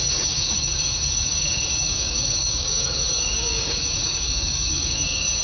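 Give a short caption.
Steady high-pitched insect chorus.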